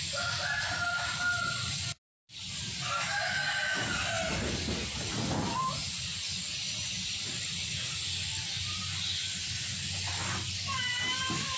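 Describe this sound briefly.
Domestic cat meowing.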